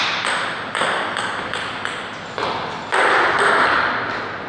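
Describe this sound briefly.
Table tennis ball being struck back and forth, sharp clicks off the rackets and the table in quick succession. The hits come in rallies separated by brief pauses between points.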